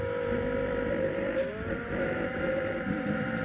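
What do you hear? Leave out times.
A motor drone heard underwater.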